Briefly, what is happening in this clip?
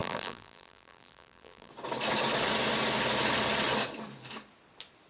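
Electric sewing machine stitching a seam through dress fabric, in two runs.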